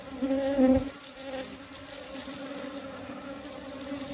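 Honeybees buzzing steadily around a hive opened for cutting out honeycomb. The wavering hum swells louder for a moment in the first second.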